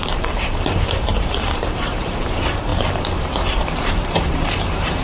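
Rain falling: many irregular sharp ticks of raindrops over a steady low rumble.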